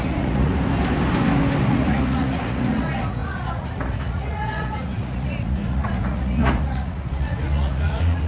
neoscenes: cafe for lunch with Morgan
Sydney NSW, Australia, 21 November 2009